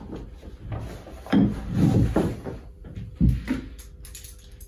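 Handling noise from a set of bagpipes: the bag rustling and its wooden stocks and drones rubbing and knocking, with two sharp knocks as the pipes are moved and set down on the table.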